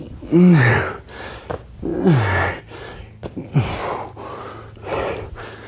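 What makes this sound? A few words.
breathing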